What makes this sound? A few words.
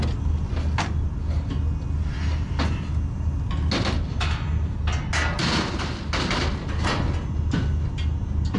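construction clanking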